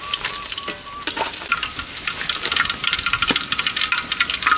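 Hot cooking oil sizzling and crackling in a wok as deep-fried fish is lifted out to drain, the crackle getting busier in the second half.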